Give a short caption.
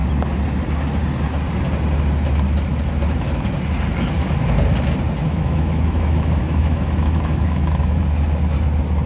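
Car engine and road noise heard from inside the cabin while driving: a steady low drone.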